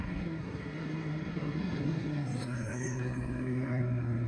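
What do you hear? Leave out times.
Automated side-loader garbage truck working curbside carts.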